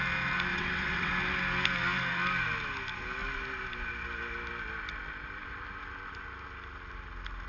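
Snowmobile engine running steadily under throttle, then backed off about three seconds in, dropping in pitch and getting quieter as it slows.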